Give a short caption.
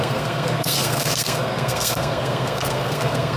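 Scattered short clicks and scrapes of kitchen utensils handling food, over a steady low hum.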